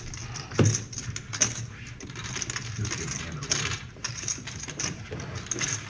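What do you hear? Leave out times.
Poker chips clicking in frequent, irregular short clicks as players riffle and handle their stacks, with low voices in the background.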